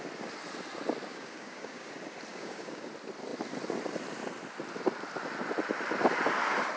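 Small waves lapping and splashing on a sandy shore, with wind buffeting the microphone. The rush grows fuller near the end.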